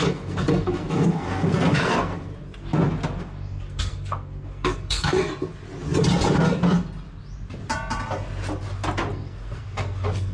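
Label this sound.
engine, clatter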